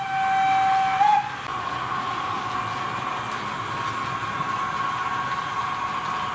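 Sound-equipped H0-scale BRAWA E42 electric locomotive model: a held horn blast ends about one and a half seconds in. It is followed by the locomotive's quieter steady electric running hum.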